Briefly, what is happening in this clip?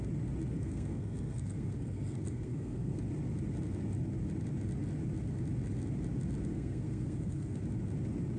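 Steady cabin roar of a Boeing 737-900 on approach with its flaps extended: engine and airflow noise heard inside the cabin, mostly a low, even rumble.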